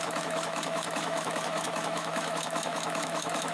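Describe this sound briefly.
Juki F600 computerized sewing machine running steadily, stitching out an automatic reinforced buttonhole with its buttonhole foot: a rapid, even needle clatter over the steady hum of the motor.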